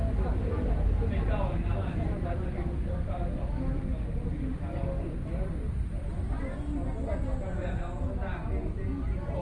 內湖區碧湖公園, Taipei City - in the Park
Traffic Sound, A group of elderly people chatting, Cicadas sound, Hot weathe
Sony PCM D50+ Soundman OKM II